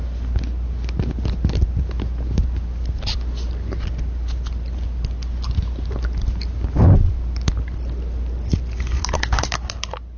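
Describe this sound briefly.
Plastic dessert wrapper crinkled and torn open close to the microphone: dense small crackles and clicks throughout.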